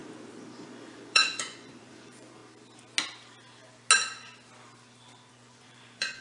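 Metal spoon stirring chopped apples in a glass bowl, clinking against the glass four times with a short ringing tone, the third clink the loudest.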